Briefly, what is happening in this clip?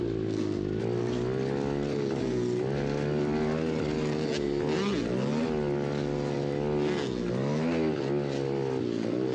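Small 110cc four-stroke pit bike engine heard up close from the bike. It runs steadily for a moment.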